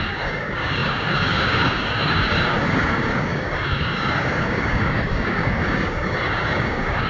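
Steady rush of wind buffeting an action camera's microphone, with water hissing and splashing as a kiteboard rides through whitewater.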